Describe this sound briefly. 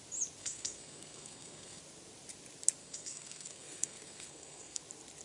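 Small songbirds giving short, high-pitched calls, scattered irregularly, with a few brief rustles between them.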